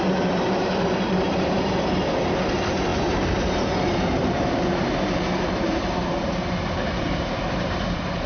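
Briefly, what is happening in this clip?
CSX freight train of tank cars rolling past close by: a steady loud rush of steel wheels on rail.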